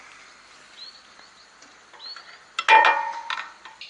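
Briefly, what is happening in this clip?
Light metallic taps and clicks of tools and engine parts being handled.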